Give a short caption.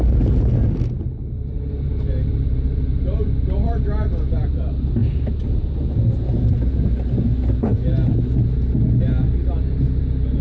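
Off-road vehicle's engine running steadily while rock crawling.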